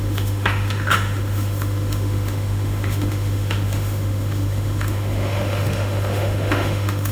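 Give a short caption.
Stainless steel chopsticks and utensils clinking and rattling in a plastic cutlery basket as a baby monkey handles them, with a few sharper metal clinks. A steady low hum runs underneath.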